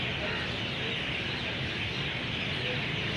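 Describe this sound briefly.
Many birds chirping and chattering over a steady low hum of city traffic.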